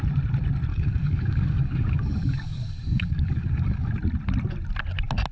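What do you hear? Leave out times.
Scuba breathing heard underwater through a camera housing.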